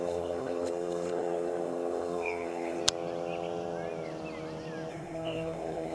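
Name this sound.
motor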